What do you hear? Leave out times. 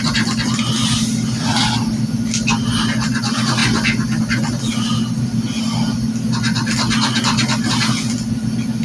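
A coin scratching the coating off a scratch-off lottery ticket.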